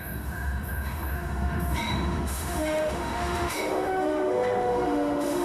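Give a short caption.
Multi-chime air horn of a CSX GE AC44CW-led intermodal train.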